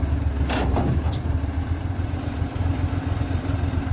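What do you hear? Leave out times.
Diesel engines of a Komatsu D31P crawler bulldozer and a self-loader tow truck running steadily.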